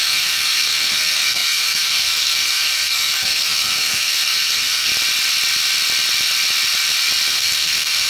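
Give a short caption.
Milling machine spindle running an end mill at about 750 RPM.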